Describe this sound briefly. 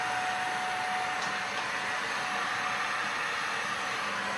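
Dyson DC50 upright vacuum cleaner running with a steady rush of air and a high whine. The owner says it sounds funny, like it is only sucking through the hose and not through the floor head: a loss of suction at the floor tool.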